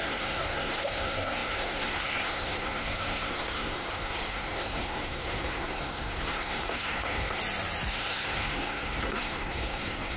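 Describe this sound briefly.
Soaked chana dal with onion, tomato and potato sizzling in hot mustard oil in a steel pressure cooker, stirred with a spoon that scrapes and taps against the pan now and then.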